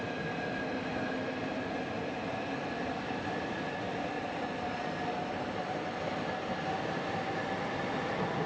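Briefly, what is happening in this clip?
Southeastern Class 395 high-speed electric train running along the line, with a steady whine over rumbling running noise.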